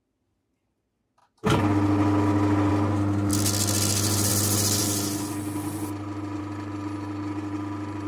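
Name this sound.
disc sander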